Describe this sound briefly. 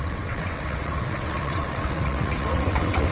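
GE diesel-electric locomotive approaching, its diesel engine running with a low rumble that grows steadily louder as it nears.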